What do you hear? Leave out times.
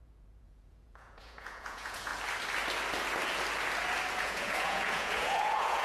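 Audience applauding.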